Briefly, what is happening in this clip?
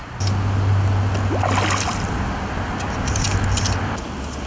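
A hooked trout splashing and thrashing at the water's surface as it is played on a fly rod.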